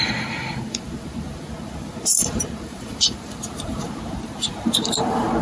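A few faint metallic clicks as a hex screwdriver turns small screws into an aluminium handwheel hub, with a light rustle of handling near the end.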